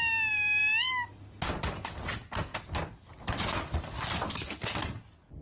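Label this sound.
cat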